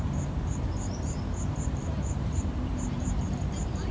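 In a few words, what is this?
cricket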